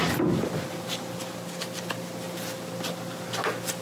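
A few light knocks and handling sounds of a cordless drill and gloved hands on a plywood boat bottom: one just at the start, another about half a second in, and two light taps near the end. Between them it is quiet apart from a faint steady hum.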